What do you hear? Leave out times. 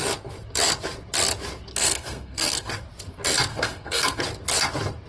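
A 9/16 ratcheting wrench clicking in quick runs as the seat-mounting bolts are tightened, with short pauses between runs.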